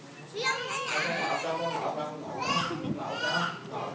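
Young children's voices at play: high-pitched calls and chatter, several overlapping, starting about half a second in.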